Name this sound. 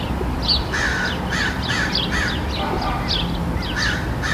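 crow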